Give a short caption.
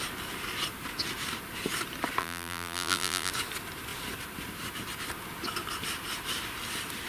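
A spoon scraping and clicking in a pot as potato stew is served, over the crackle of a small campfire. The light clicks are scattered.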